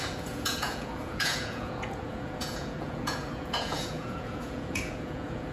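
Eating sounds of roast chicken pulled apart by hand on a plate, then bitten and chewed: a string of short, sharp clicks and crunches at irregular intervals.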